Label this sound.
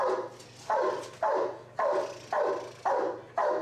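dog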